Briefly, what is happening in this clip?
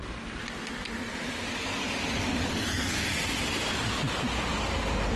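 A car passing close by.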